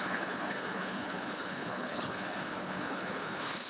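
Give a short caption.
Adelaide Metro 4000-class electric train running with a steady hum beside the platform.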